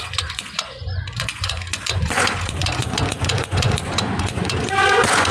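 Plastic roll cap gun clicking rapidly and unevenly as it is worked by hand while a roll of paper caps is loaded into it; the clicks are sharp but light, with no full cap bang.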